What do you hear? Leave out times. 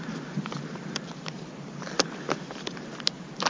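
Irregular crunching and crackling of cold, dry snow close by, with short sharp clicks scattered through.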